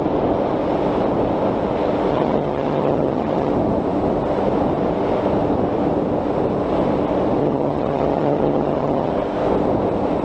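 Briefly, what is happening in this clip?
Wind rushing over the microphone of a camera mounted on a Bixler 3 RC plane in flight, over the steady drone of its brushless electric motor and 10x7 propeller. The pitch holds even, as at constant cruise throttle.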